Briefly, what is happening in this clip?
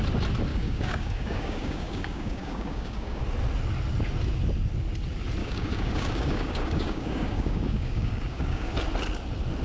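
Mountain bike riding fast down a dirt flow trail: wind buffets the riding camera's microphone over the steady rumble of tyres on packed dirt, with frequent clicks and knocks as the bike rattles over bumps.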